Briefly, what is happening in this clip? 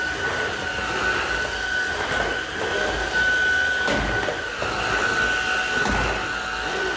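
Cordless stick vacuum cleaner running steadily over a tile floor, its motor giving a constant high whine.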